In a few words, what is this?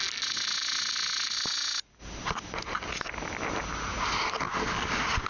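wind noise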